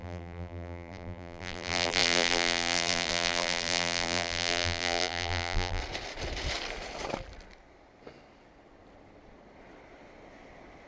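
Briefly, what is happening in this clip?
Wind buffeting the microphone as a bike rolls along a concrete path.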